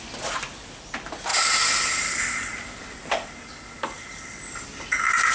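Ryobi 2000W electric pressure washer being primed: a sudden hiss of water and air rushing out of the spray gun, fading over a couple of seconds, with a couple of sharp clicks. Near the end the washer starts up and runs loud and steady, with a whine over a hissing spray.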